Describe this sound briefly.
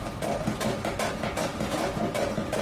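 Vegetable pushed back and forth over a mandoline slicer's blade.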